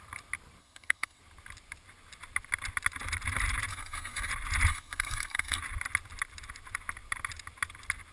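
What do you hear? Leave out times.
Mountain bike riding down a rough dirt trail heard through an action camera.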